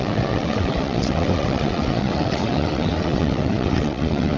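Ocean surf breaking and washing up the beach, mixed with wind rumbling on the microphone, making a loud, steady roar.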